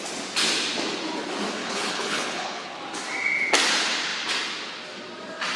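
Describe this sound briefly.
Inline roller hockey play.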